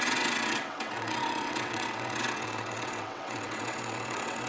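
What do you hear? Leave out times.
Small stepper motor of a salvaged optical-drive laser sled, driven at speeds set by a moving mouse.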